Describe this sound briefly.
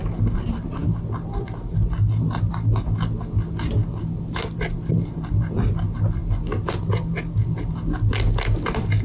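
A rabbit gnawing and chewing raw carrot close to the microphone.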